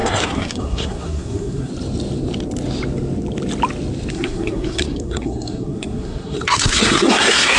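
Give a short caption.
Bowfin released by hand into shallow pond water: quiet sloshing and handling in the water.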